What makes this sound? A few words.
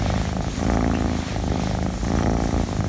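cat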